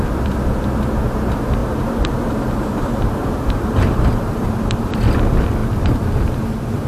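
Steady low rumble of a car's engine and tyres heard from inside the cabin while driving, with a few faint, irregular clicks.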